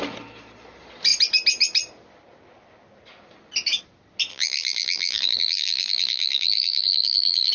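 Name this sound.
lovebird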